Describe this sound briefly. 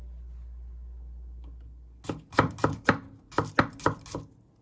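Chef's knife chopping garlic cloves on a wooden cutting board: a quick run of blade knocks, thinning out to scattered strokes.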